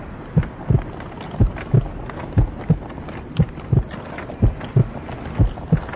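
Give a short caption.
A low, heavy thumping beat in pairs, like a heartbeat.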